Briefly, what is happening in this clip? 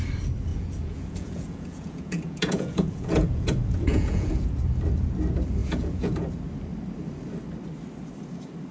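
Wrench and metal hardware clicking and clinking on the transfer case shifter linkage and bracket as it is fastened by hand.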